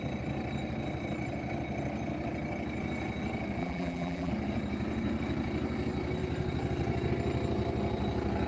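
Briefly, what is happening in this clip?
Single-cylinder diesel engine of a homemade mini tractor running with a steady, fast chug.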